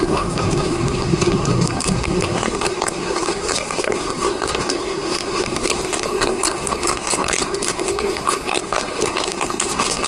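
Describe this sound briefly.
A rabbit chewing lettuce up close: quick, irregular crisp crunches and small tearing sounds as the leaves are bitten off and chewed.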